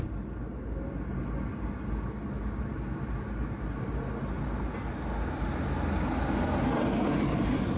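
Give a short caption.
Road traffic heard from inside a stationary car cabin: a steady low rumble.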